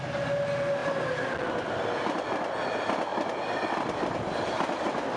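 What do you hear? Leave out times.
Metra commuter train passing at speed close by, its bilevel cars rolling over the rail joints in a rapid clickety-clack.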